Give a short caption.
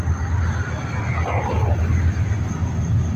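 Diesel-hauled passenger train approaching the steel truss bridge: a low rumble that grows steadily louder as it nears.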